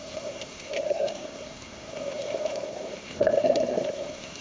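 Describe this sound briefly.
Underwater sound picked up by a submerged camera.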